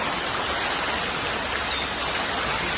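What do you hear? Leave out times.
Floodwater rushing across a street.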